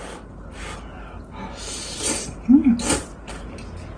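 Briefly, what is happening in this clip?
Noodles being slurped from a bowl of spicy noodle soup: about five quick slurps in a row, with soft mouth noises between them.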